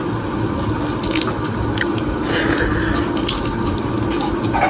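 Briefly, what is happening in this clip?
A person eating rice and fried papad by hand: soft chewing and small clicks over a steady low hum.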